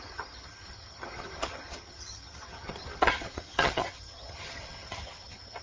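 Scattered short, sharp rustles and knocks, about five in six seconds, the loudest two near the middle, over a faint steady high-pitched insect drone.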